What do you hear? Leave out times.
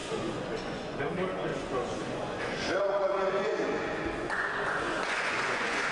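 Audience applauding in a large hall.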